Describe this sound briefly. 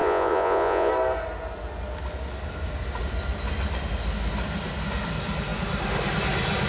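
A Norfolk Southern GE Dash 9-40CW locomotive's air horn sounds a chord for the grade crossing in two long blasts.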